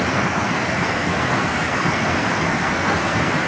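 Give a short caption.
Wide curtain waterfall pouring into a pool, a steady rush of water.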